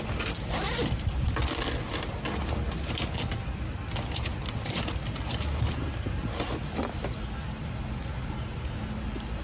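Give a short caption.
Clear plastic packets of Muji gel pen refills crinkling as they are handled and laid out on a desk, with light clicks of pens and packets being set down.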